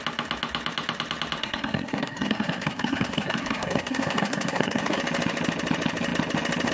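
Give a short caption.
16cc Retrol model diesel stationary engine, a single-cylinder compression-ignition engine with mechanical fuel injection, running steadily with a rapid, even firing beat.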